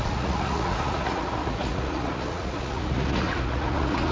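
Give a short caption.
Alpine coaster cart running down its metal rails: a steady rumble and rattle of wheels on track, with wind on the microphone.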